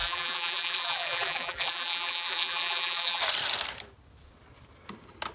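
Power drill/driver running in two spells of about two seconds each with a brief stop between, backing out the long, thin through-bolts that hold a furnace blower motor's housing together.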